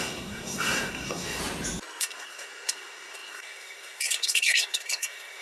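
Wooden chopsticks clicking against a steel tray and a ceramic bowl: a couple of single light taps, then a quick cluster of clicks about four seconds in.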